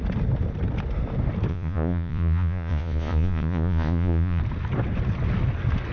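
Wind buffeting the microphone over tyres running on a loose, rocky dirt trail, with scattered clicks and rattles as the bike goes over stones.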